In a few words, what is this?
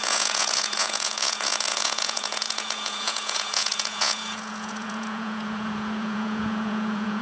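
welder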